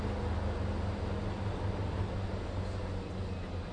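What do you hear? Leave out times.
A coach's rear-mounted Detroit Diesel Series 60 14-litre six-cylinder turbo diesel, heard from inside the cabin while under way, with road noise.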